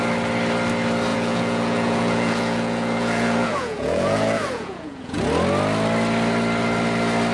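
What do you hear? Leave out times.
Leaf blower engine run at full throttle, with the air blast rushing.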